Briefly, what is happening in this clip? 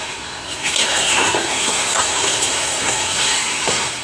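Bottled drinks poured in a steady stream into a large plastic jar of mixed drinks, liquid splashing into liquid.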